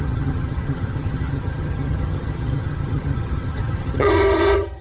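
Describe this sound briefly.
Amtrak train hauled by GE Genesis diesel locomotives running close past: a loud, steady low rumble of engines and wheels.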